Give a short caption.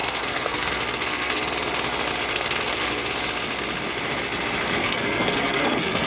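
Quad (ATV) engine running steadily while riding along a gravel lane.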